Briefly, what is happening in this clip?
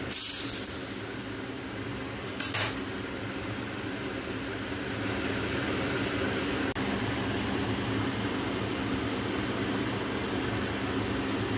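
Sauce sizzling and bubbling in a wok while a spatula stirs strips of red bell pepper, with scattered clinks and scrapes of the spatula against the wok over a steady low hum.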